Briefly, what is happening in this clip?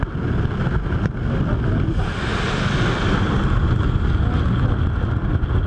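Freefall airflow rushing over a skydiver's camera microphone.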